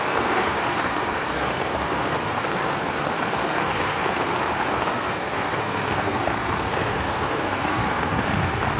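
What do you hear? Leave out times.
Heavy rain falling steadily, a loud, even hiss of a downpour with no let-up.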